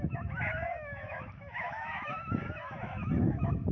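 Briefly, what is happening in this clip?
A pack of rabbit hounds baying together, several voices overlapping, the sign that they are running a rabbit's scent trail. A steady low rumble sits underneath.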